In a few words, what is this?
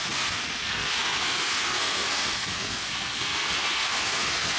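sea waves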